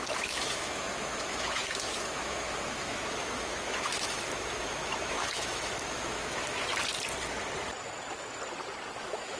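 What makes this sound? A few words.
water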